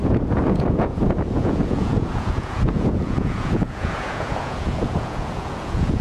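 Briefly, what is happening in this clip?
Strong, gusty wind blowing across the microphone: a loud rushing noise with low buffeting that swells and eases with the gusts.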